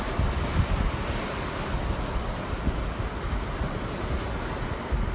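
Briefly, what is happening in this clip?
Small Gulf of Mexico waves breaking and washing up a sand beach in a steady wash of surf, with wind buffeting the microphone.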